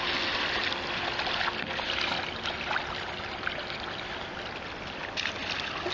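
Double-bladed paddle dipping, splashing and dripping as a New Marine Paraná sit-on-top kayak is paddled through calm sea water: a steady wash of water with a few small splashes.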